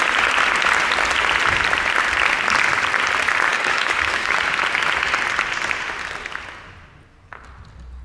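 Audience applauding, dying away about seven seconds in, followed by a couple of faint knocks.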